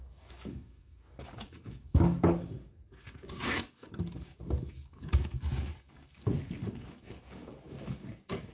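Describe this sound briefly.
Rowing-machine packaging being handled: irregular rustling and scraping of cardboard and plastic wrap, with several sharp knocks.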